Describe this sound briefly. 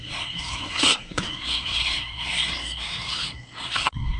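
Axial SCX24 1/24-scale RC crawler's small electric motor and gears whining in thin high tones that come and go as it is throttled, with frequent clicks and ticks from the tyres and chassis on rock.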